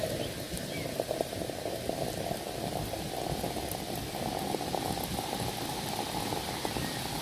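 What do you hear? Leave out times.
Water running from a samovar's tap into a glass teapot, a steady splashing stream whose pitch rises slightly as the pot fills.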